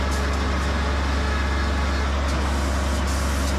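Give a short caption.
Frick circle sawmill at work: a steady low drone from the mill's power unit.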